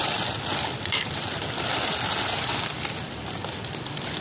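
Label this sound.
food handling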